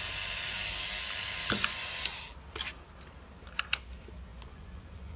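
Small electric motor of a corded Detailer hair trimmer, out of its housing, running steadily with a high hiss and a slight noise that calls for lubrication; it cuts off suddenly about two seconds in. A few light clicks of handling follow.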